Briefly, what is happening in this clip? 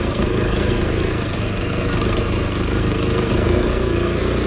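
Aprilia RX125 motorcycle engine running while under way, its pitch rising and falling with the throttle.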